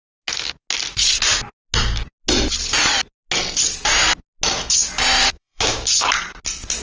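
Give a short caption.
Quick clicks, snaps and scrapes of small plastic toy parts being handled and pressed together, in a fast run of short, hard-cut bursts with dead silence between them.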